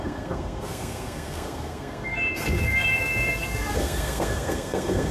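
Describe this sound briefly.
Running sound inside a Hankyu 7300-series electric train car with a Toyo IGBT inverter: a steady low rumble.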